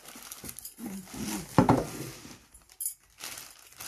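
A cardboard box being handled and a plastic-wrapped non-stick pot slid out of it. The loudest moment is a single thump about two seconds in as it comes down on the wooden table, followed by a smaller knock and plastic wrapping rustling near the end. A short vocal sound comes just before the thump.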